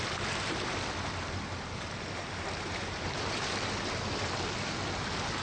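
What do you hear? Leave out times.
Steady wash of seawater with some wind, swelling a little now and then, over a faint even low hum.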